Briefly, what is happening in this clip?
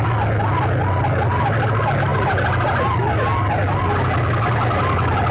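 Stacked horn loudspeakers of a competition sound rig blaring a warbling siren tone at very high volume.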